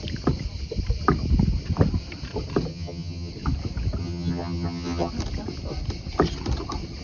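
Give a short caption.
Water lapping and splashing against the side of a bass boat, over a low steady rumble, with scattered small knocks and splashes.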